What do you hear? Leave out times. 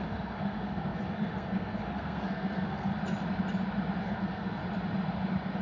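Cabin noise inside an E5 series Shinkansen running through a tunnel: a steady rumble with a low hum.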